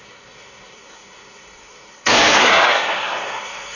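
A single shot from a Howa 1500 bolt-action rifle in .308 firing a hot-loaded 110-grain Hornady V-Max round, about two seconds in: a sharp, very loud report that trails off over about a second.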